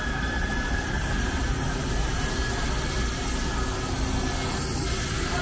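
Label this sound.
train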